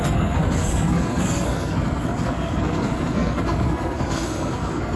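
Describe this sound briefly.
A 10¼-inch gauge miniature steam train running away along the track.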